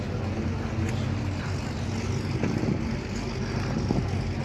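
Car engines idling in a line of waiting cars, a steady low rumble.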